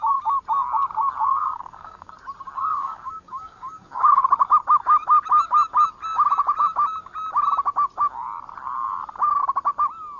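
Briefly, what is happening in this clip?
Zebra dove singing: phrases of rapid, staccato cooing notes, one after another with short pauses between them.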